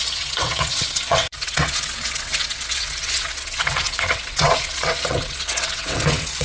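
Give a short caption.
Spaghetti with mussels and shrimp sizzling in a nonstick frying pan.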